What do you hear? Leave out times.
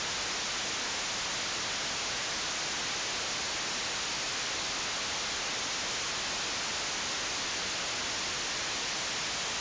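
Loud, steady hiss of static from an analog FPV video receiver that has lost the quad's video signal.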